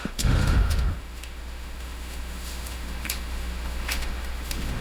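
Hands handling the plastic case of an MSX turbo R computer: a dull thump about half a second in, then a few light clicks and taps, over a steady low hum.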